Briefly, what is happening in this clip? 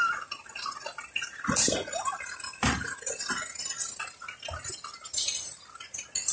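Kittens playing: scattered light taps, clicks and scratches of small claws on a cardboard box and a concrete floor.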